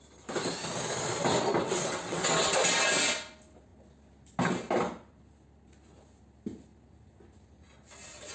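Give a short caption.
Cordless drill-driver running in about five short bursts.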